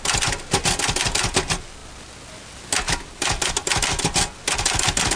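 Royal manual typewriter being typed on: a quick run of key strikes, a pause of about a second, then another quick run of strikes.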